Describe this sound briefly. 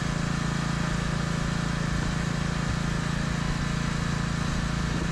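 An engine running steadily at one constant speed, an unbroken drone with no change in pitch or level.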